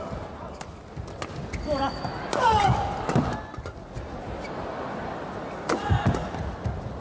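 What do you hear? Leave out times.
Badminton rally.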